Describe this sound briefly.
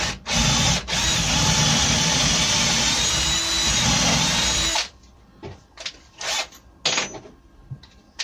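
Cordless drill working into the joint of a pine bracket's curved brace: three long runs of the motor with short on-off trigger bursts between them. In the last long run the whine falls slowly in pitch.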